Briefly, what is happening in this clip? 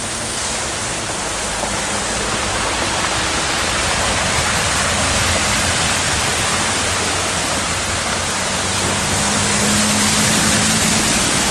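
Floodwater rushing steadily, swelling louder a few times.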